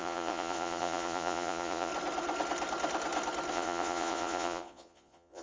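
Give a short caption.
Home sewing machine free-motion stitching (thread painting through fabric and paper), running at a fast, even stitch rate.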